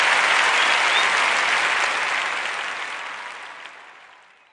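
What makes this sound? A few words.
applause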